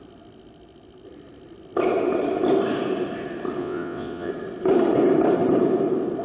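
Tennis rally: sharp racket strikes on the ball, the first about two seconds in, each followed by a loud steady noise of the indoor hall.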